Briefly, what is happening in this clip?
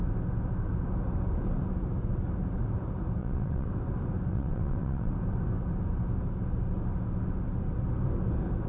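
Steady road and tyre noise with a low engine hum, heard inside the cabin of a car cruising on a highway.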